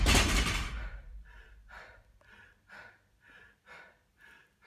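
Barbell loaded with bumper plates dropped on the gym floor, bouncing and rattling down over about a second and a half. Then an athlete panting hard from exertion, about two breaths a second.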